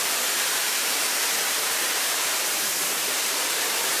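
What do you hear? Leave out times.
Carpet-cleaning equipment working a rug with a loud, steady rushing hiss that does not break or change.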